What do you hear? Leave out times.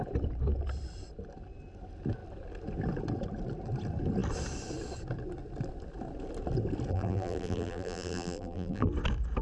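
Scuba regulator breathing heard underwater.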